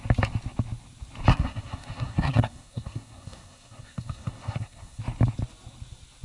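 Footsteps on a rocky trail: irregular knocks and scuffs on rock and loose stone, several a second, with heavy low thumps.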